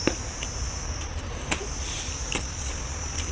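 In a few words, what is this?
insects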